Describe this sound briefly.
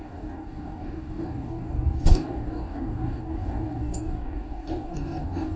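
Carolina chickadee moving about inside a wooden nest box over a steady low hum.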